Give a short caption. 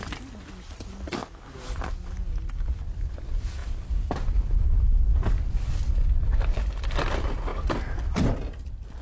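Camping gear being handled and set down: scattered rustling of fabric and bags, light thuds and clinks.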